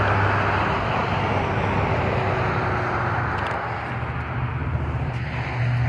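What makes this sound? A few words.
spray foam can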